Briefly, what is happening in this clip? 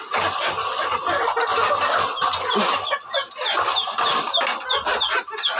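Several caged laying hens clucking excitedly as they crowd round a bowl of feed, a busy run of short, repeated calls.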